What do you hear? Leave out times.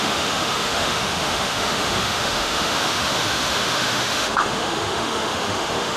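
Kasagi Fudo Falls' 40 m tiered male fall.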